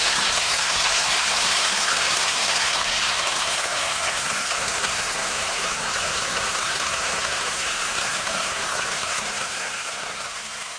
Farmland irrigation waterway, The sound of water, Bird calls, traffic sound
Sony PCM D50
New Taipei City, Linkou District, 106縣道22號, 4 July 2012